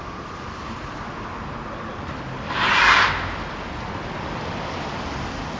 Bruxelles - Belgique
Carillon de la rue du Mont des Arts
18h
Région de Bruxelles-Capitale - Brussels Hoofdstedelijk Gewest, België / Belgique / Belgien